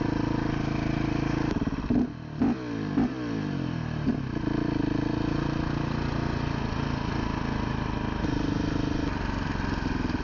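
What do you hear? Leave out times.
KTM 690 SMC R's single-cylinder four-stroke engine idling.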